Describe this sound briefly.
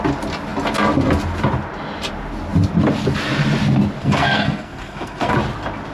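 Irregular clicks, knocks and rattles of hand work on a consumer unit, plastic covers and parts being handled and fitted.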